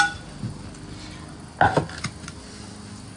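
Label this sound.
tongs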